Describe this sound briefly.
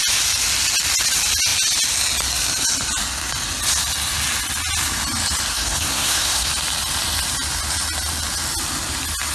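Chicken pieces sizzling in a black iron frying pan over a wood campfire. The sizzle is steady.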